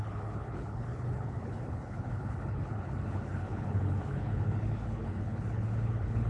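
Steady low outdoor rumble of city ambience as a storm comes in, its loudness swelling a little after the middle.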